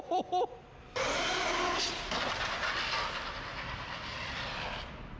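Electric RC monster truck running: a few quick throttle blips of motor whine, then about a second in a sudden loud rush of motor and tyre noise on pavement that fades away over the next few seconds.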